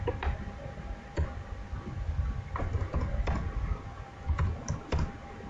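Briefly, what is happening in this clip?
Computer keyboard being typed on: sharp single keystroke clicks at slow, irregular intervals, over a faint steady hum.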